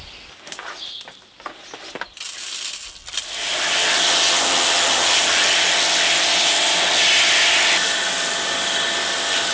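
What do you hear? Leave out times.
Pressure washer running: its water jet blasts against a slate rubble-stone wall, washing the old mortar and clay out of the joints.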